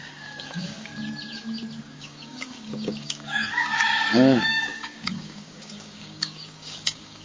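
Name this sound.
rooster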